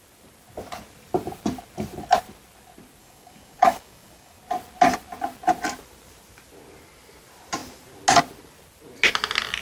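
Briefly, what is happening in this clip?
Irregular clicks and taps of a small screwdriver and the plastic and metal parts of a dome security camera being worked on and handled during disassembly.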